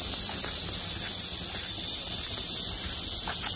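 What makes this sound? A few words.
insects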